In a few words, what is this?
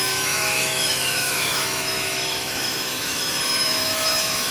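scraping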